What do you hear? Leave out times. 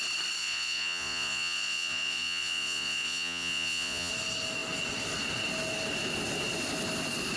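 Belgian F-16's Pratt & Whitney F100 turbofan running at taxi power: a loud, steady jet whine made of several high tones held at one pitch, over a low rumble.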